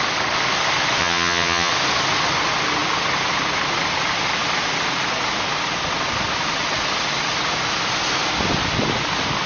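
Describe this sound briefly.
Steady hiss of heavy rain mixed with road traffic on a wet street, coaches and cars driving over the wet road.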